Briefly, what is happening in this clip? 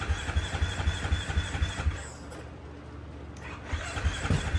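2016 KTM 500 EXC's single-cylinder four-stroke engine on its electric starter: it cranks briefly, stops, cranks again.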